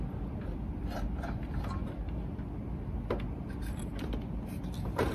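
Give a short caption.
Scattered light clicks and rattles of wire harnesses and plastic connectors being handled and fitted inside an induction cooktop's open metal chassis, over a steady low hum.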